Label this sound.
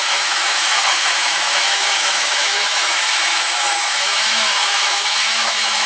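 table saw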